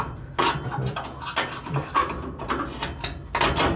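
Irregular metal clicks and knocks of a steel gas grill burner tube and its retaining pin being handled and seated in the firebox, with a louder knock near the end.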